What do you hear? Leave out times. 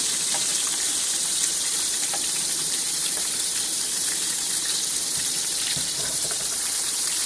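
Raw beef-mince kababs shallow-frying in oil over low heat: a steady sizzle with light crackles.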